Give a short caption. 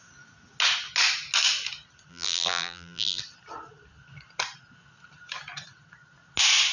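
Hard plastic parts of a toy airplane clicking and cracking as the tail is pressed and forced onto the body.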